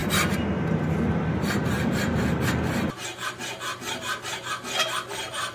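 Hand hacksaw cutting a slot about halfway into a small forged steel blank clamped in a vise, in quick, rhythmic back-and-forth strokes.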